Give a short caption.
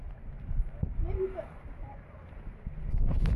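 Strong, gusty wind buffeting the microphone over the hiss of heavy rain.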